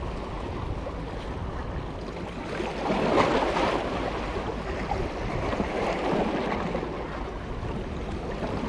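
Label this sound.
waves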